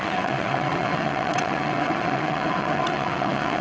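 Steady mechanical background hum of a workshop, like a fan or ventilation unit running, with two faint clicks from the small pressure transducer being handled.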